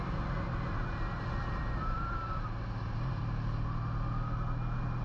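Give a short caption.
Touring motorcycle's engine running at a steady cruise, with wind and road noise over the on-board microphone.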